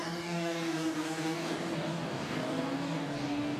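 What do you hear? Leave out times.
Several demolition-derby compact-car engines running at once, revving up and down so their pitch rises and falls, with a few knocks mixed in.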